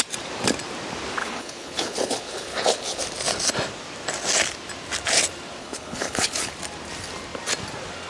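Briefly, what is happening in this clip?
Cleaver chopping through a lamb carcass.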